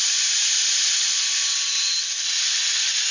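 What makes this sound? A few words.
mitre saw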